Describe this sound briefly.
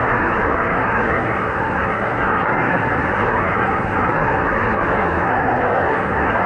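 Weak shortwave AM broadcast from Radio Congo on 6115 kHz heard through a Kenwood TS-2000 receiver: steady, muffled static and hiss, with faint programme audio barely showing through the noise.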